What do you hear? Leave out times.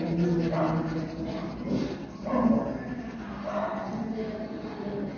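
Coloured pencil scratching on paper in quick back-and-forth shading strokes, over a faint pitched sound in the background.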